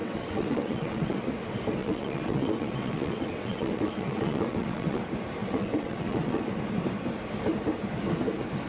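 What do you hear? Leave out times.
JR East E259 series Narita Express electric train passing through a station without stopping. A steady rumble of wheels on rail, with repeated clacks as the wheels run over rail joints.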